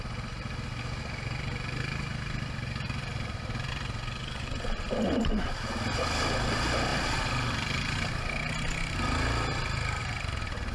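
Dirt bike engine running as the bike rides along, heard from the rider's position, its pitch swelling with the throttle a few times. A sharp knock about five and a half seconds in stands out above it.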